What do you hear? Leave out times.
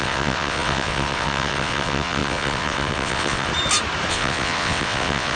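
Large SANY hydraulic excavator working a pile of broken rock: diesel engine running under load, with rocks clattering and grinding against the bucket and each other.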